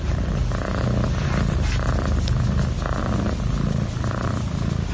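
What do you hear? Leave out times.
A domestic cat purring softly and steadily while being stroked, the purr pulsing with each in and out breath: a sign of a relaxed, content cat.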